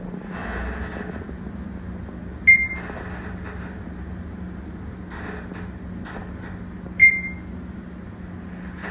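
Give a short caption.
Schindler 3300 machine-room-less traction elevator descending: a steady low hum of the car in motion.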